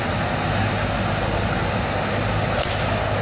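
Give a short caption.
A golf club striking the ball on a tee shot.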